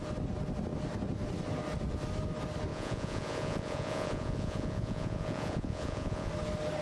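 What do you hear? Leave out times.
Wind buffeting the microphone and rushing water heard from a boat under way, with a steady whine and its faint overtones running underneath.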